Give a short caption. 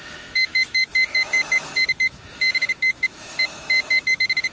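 Handheld metal-detecting pinpointer beeping as its probe is pushed through loose soil in a dug hole: a couple of short beeps at one steady pitch.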